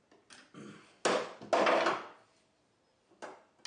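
A series of hammer blows on metal in a car's engine bay, about six or seven knocks, with two much louder blows a little over a second in, half a second apart, each leaving a short ring.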